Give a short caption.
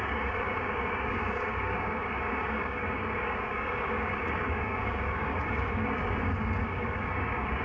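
President Lincoln II+ CB radio receiver giving out static while being tuned through the 27 MHz channels, with a run of clicks as the channels and mode are switched.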